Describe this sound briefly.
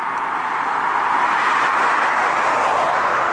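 A car driving past.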